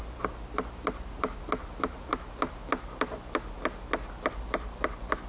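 Kitchen knife slicing a peeled cucumber on a plastic cutting board: a steady run of crisp chops, about three a second.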